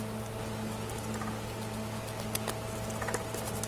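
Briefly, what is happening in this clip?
Light scratchy ticks and clicks of a flat paintbrush dry-brushing highlight paint over a latex-coated bat-wing prop.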